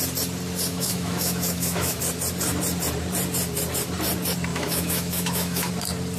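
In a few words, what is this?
vise parts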